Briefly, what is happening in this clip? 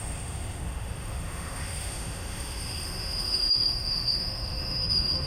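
A double-stack intermodal freight train rolling past: a steady low rumble of wheels on rail.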